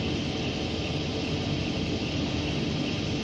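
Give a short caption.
Low-voltage rail-powered transfer trolley (KPD-40T) running along its floor rails: a steady, even hum of drive motor and wheels.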